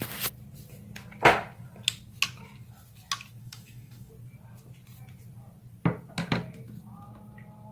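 Scattered clicks and knocks of hand tools and pliers against a bathroom sink and faucet body while the pliers are set on the faucet cartridge to pull it out, with one sharp knock about a second in and a few more near the end. A steady low hum runs underneath.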